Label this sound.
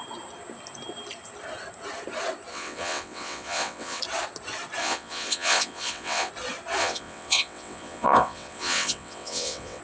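hand saw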